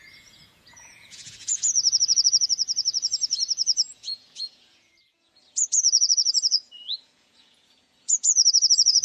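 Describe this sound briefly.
Blue tit singing.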